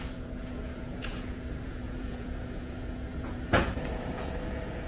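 A single sharp clunk, like a cupboard door or hard lid shutting, about two-thirds of the way through, over a steady low hum.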